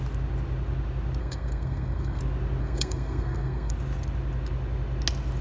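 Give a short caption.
Scattered small clicks and taps from handling the opened Samsung Galaxy A12's internals with fingers and metal tweezers, about five in all.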